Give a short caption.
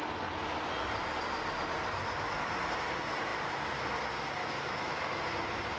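Diesel engines of the Yufuin no Mori diesel railcar train running as it pulls out of the platform: a steady, loud noise with a low hum underneath.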